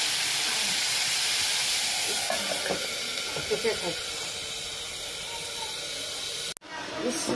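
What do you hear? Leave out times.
Shredded vegetables sizzling steadily in hot oil in a metal wok, with a flat metal spatula stirring them and scraping and clicking against the pan now and then.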